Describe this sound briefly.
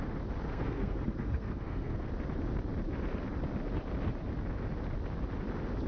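Wind rumbling steadily on the microphone at sea, with the wash of open water beneath it.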